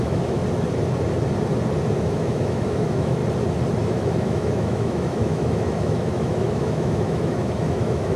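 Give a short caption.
Steady, unchanging rush of airflow and engine noise aboard a tanker aircraft in flight during air-to-air refuelling.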